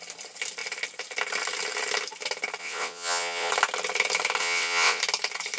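Fork beating egg and golden syrup by hand in a plastic mixing bowl: rapid, steady clicking and scraping of the fork against the bowl.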